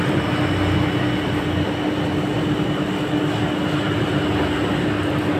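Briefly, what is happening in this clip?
Rolled-ice-cream machine's refrigeration unit running under its steel cold plate: a steady hum, one constant tone over an even noise.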